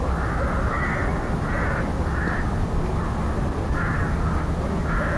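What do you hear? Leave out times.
A crow cawing repeatedly: about seven short harsh calls in two runs.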